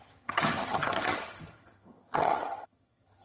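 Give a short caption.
Cardboard packaging being handled.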